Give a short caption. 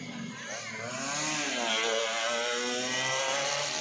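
Racing motorcycle engine at high revs as a bike comes by on the practice circuit.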